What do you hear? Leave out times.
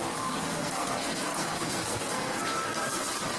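Steady rain falling and dripping on a wet porch and yard, with many small drop ticks.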